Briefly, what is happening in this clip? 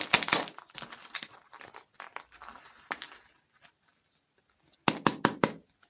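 Shiny foil wrappers on cone-shaped toy packages crinkling and crackling as hands handle them, in several short spells separated by pauses.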